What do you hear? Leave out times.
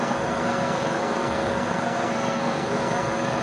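Vertical milling machine running steadily.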